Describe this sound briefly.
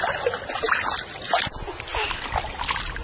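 Muddy water splashing and trickling as a mosquito net is dragged through shallow water and hauled up onto the bank.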